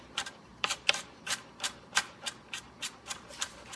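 Chef's knife mincing garlic on a plastic cutting board: quick, fairly even knocks of the blade on the board, about three a second.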